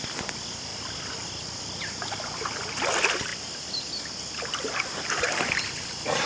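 A hooked largemouth-type bass splashing at the water's surface while being played to the bank, in short splashy bursts about three seconds in and again in the last couple of seconds, over a steady high hiss.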